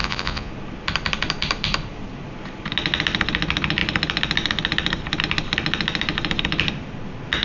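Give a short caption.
Akko PC75B Plus mechanical keyboard with Akko CS Jelly Black linear switches and PBT double-shot ASA-profile keycaps being typed on: fast runs of keystrokes broken by short pauses. The case is dampened with silicone foam in the bottom case, a switch pad and PCB foam.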